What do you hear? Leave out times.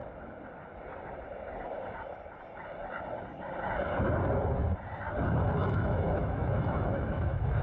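An airplane's engines roaring as it flies past.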